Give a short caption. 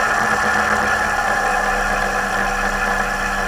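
Rotax 582 two-stroke engine of a Chinook Plus 2 ultralight running steadily at low power with a fixed pitch, just before the takeoff run.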